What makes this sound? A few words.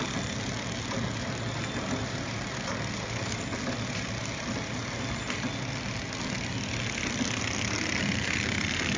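packing machine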